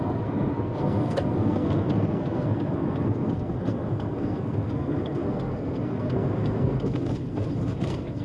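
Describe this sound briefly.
Car driving along a concrete-paved toll road: steady tyre and road noise with engine hum.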